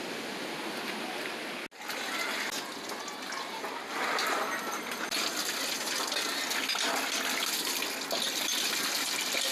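Water gushing and splashing from a cast-iron hand pump onto a concrete floor as the pump handle is worked, with many sharp metallic clinks and clanks. It starts about one and a half seconds in and grows busier in the second half.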